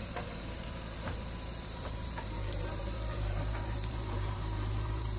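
Diesel engines of a JCB backhoe loader and a tractor running steadily at a low pitch, under a steady high-pitched insect buzz.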